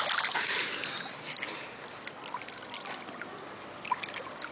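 Swimming-pool water splashing and lapping close to the microphone, loudest in the first second, then a softer wash of water with scattered small splashes.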